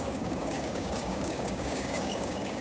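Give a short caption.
Düwag GT8 articulated tram passing close by, its wheels rumbling on the rails.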